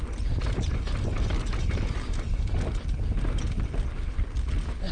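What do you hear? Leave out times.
Wind buffeting the microphone over the rattle and knocks of a Transition Sentinel full-suspension mountain bike rolling fast over rough dirt and slickrock trail. Irregular clatters come as the tyres hit rocks.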